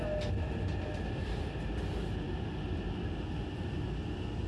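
Inside a Hankyu train car, steady low running noise as the train rolls slowly along the station platform, with a faint steady high whine and a couple of faint clicks in the first second.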